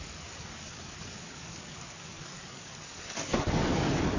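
Heavy rain hissing steadily. About three and a half seconds in, a very close lightning strike gives a sudden sharp crack, and loud thunder follows at once.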